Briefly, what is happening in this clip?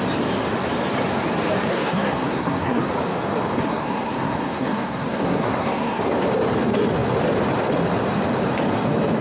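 BR Fairburn 2-6-4 tank steam locomotive and its coaches rolling slowly into the station.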